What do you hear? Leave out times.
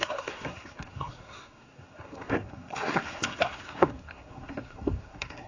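A hooked fish splashing and thrashing at the water's surface beside the boat as it is reeled in.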